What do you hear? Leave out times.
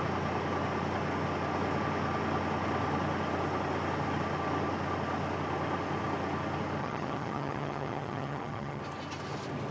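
Peterbilt semi-truck's diesel engine idling with a steady hum.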